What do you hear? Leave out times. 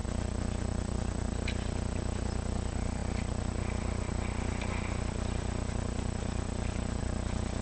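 Steady electrical hum with a constant high-pitched whine, the recording camera's own noise, with a few faint brief clicks.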